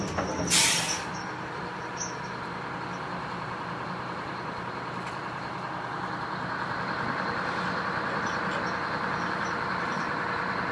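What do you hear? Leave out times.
Tugboat engines and deck machinery running with a steady hum.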